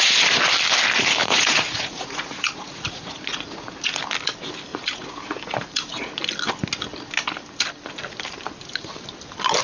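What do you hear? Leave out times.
A person chewing and crunching food close to the microphone.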